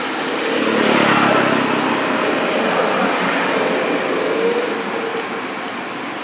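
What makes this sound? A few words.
vehicle engine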